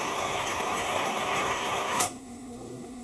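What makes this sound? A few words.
light bar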